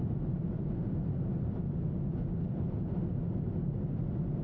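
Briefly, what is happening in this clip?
Steady low roar of airflow and engines inside the cabin of a Boeing 787-10 Dreamliner in flight on approach.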